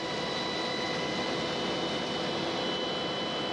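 2012 Pierce fire engine's engine and fire pump running at pumping speed, pushing water through the discharges: a loud, steady rush with a constant whine over it. It grows a little louder in the first second as a discharge line is closed off.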